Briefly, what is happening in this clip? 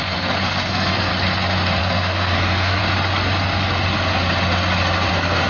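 Rice combine harvester's diesel engine running steadily as it harvests.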